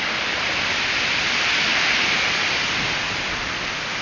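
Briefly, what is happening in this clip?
Rough sea churning and breaking against shore rocks, whipped up by a strong libeccio (south-westerly) gale.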